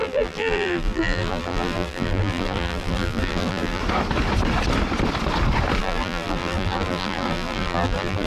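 Mountain bike riding down a dirt singletrack: wind rumbling on the camera microphone, tyres on loose dirt, and constant clicks and rattles from the bike over bumps. A short falling tone in the first second.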